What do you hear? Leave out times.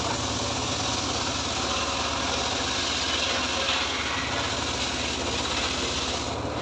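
Homemade engine-driven log saw (gergaji srekel) ripping a teak log lengthwise into planks: the engine running steadily under the continuous sound of the blade cutting through the wood.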